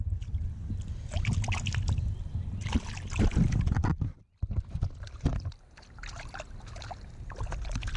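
Water sloshing and splashing around a landing net held in a river as a brown trout is handled in it, over a steady low rumble. The sound drops out briefly a little past the middle.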